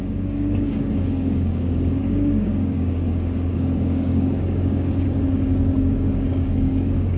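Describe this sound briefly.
Wheeled excavator's diesel engine running steadily, with its hydraulics working the arm and bucket as it digs a trench, heard from inside the cab.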